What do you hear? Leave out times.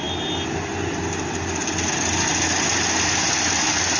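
FMWorld tracked rice combine harvester running under load as it cuts through the paddy, a steady engine drone with broad machinery clatter. It grows louder as the machine comes close.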